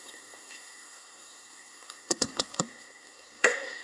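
A quick run of about five sharp clicks a little past halfway, then one louder knock near the end: a plastic shaker cup and drink cans being handled on a kitchen counter.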